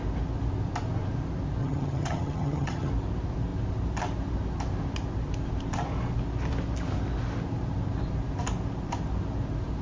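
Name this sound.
computer mouse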